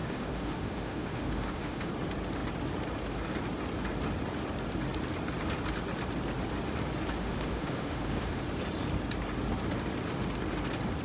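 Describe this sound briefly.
Rain falling on a vehicle: a steady hiss over a low rumble.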